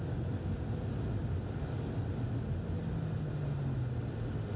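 Renault Master van's diesel engine running steadily while driving, heard from inside the cab with road noise. Its note drops slightly about three and a half seconds in.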